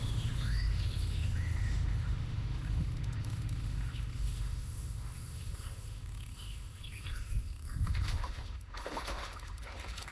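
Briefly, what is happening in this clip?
Small birds chirping over a steady low rumble.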